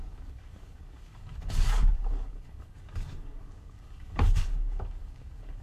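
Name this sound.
gym chalk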